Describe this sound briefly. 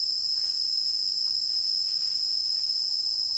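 A loud, steady, high-pitched insect chorus with no break.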